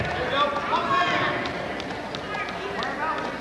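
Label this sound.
crowd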